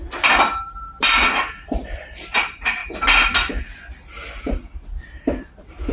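A short Olympic barbell clanking as it is handled and set down on the floor: a run of sharp metal knocks, the two loudest at about one and three seconds in, each with a brief metallic ring.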